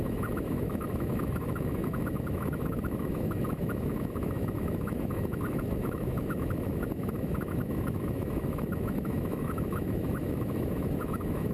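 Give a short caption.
Motorcycle riding at a steady speed: loud, unbroken wind rush over the microphone with the engine running underneath.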